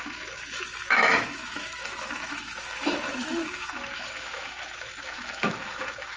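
A pan of litob clams in oyster sauce simmering with a faint steady bubbling hiss. About half a second in there is one short, loud clatter of stirring against the pan and shells.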